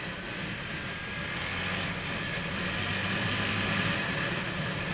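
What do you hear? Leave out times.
Quad bike (ATV) engine running under way along a dirt track, heard together with a steady rush of wind noise; the engine's pitch rises and falls a little a few times.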